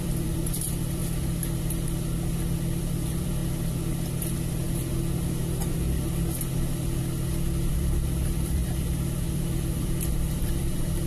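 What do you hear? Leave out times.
Steady low hum with scattered faint clicks and smacks of eating with the hands: chewing and pulling apart fried milkfish.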